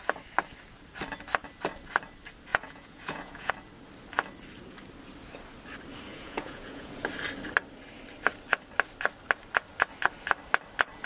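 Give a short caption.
Kitchen knife slicing garlic cloves on a wooden cutting board.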